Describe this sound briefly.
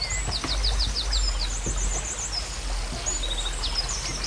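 A wooden spoon stirring and scraping grated carrots cooking in an aluminium pot, with irregular knocks of the spoon against the pot. Birds chirp and trill throughout.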